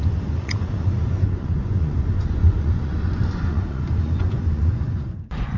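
Steady low rumble of a Hyundai Creta driving along a road: engine and tyre noise heard from inside the car. It cuts off abruptly about five and a half seconds in.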